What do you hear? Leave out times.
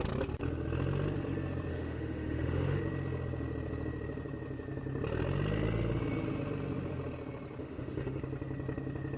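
An engine running.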